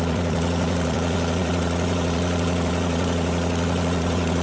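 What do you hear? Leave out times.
2020 Ram 1500 Rebel pickup's engine cold-starting: the starter cranks briefly.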